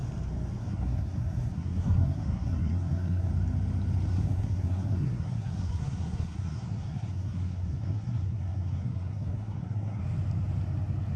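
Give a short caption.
Engines of an 80-foot motor yacht (ocean cruiser) running at low speed as it pulls away from its berth.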